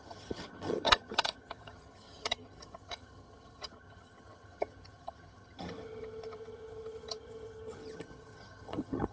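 Clicks and knocks of plastic wiring connectors and harness being handled at a car's airbag control module. About halfway through, a steady electric whine runs for about two and a half seconds.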